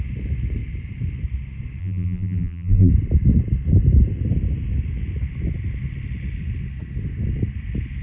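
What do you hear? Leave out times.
Wind buffeting the microphone throughout.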